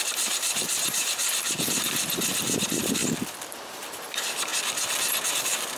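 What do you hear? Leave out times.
Stainless steel machete blade scraped hard along a ferrocerium rod in quick rasping strokes to throw sparks onto a feather stick: one long spell of scraping, a short pause.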